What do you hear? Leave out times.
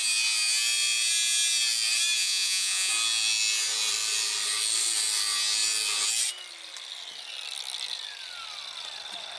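Ryobi 18V brushless cordless angle grinder with a cutoff wheel cutting through quarter-inch-thick steel tubing in three long passes. Each pass ends with the grinder's whine falling away as the wheel spins down. In the gaps there are scattered clicks and knocks.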